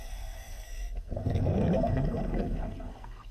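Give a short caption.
Air bubbling out of a diver's surface-supplied Jack Browne diving rig, heard with the microphone underwater: a low bubbling rumble in three bursts.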